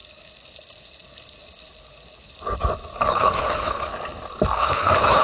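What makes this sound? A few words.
seagrass rustling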